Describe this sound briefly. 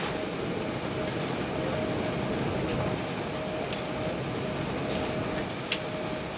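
Steady cabin noise inside an Airbus A380 taxiing after landing.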